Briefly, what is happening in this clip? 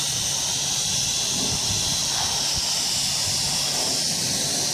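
Pressure washer lance spraying a steady hissing jet of water onto a car's lower bodywork, rinsing off snow foam.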